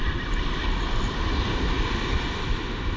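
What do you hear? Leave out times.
Wind buffeting the camera microphone in a steady low rumble, with breaking surf under it and a faint steady thin whine above.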